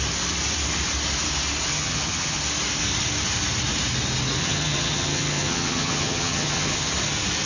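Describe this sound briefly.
Kärcher rollover car wash running: high-pressure water spray hissing over a steady low hum from the wash's pump and drive motors.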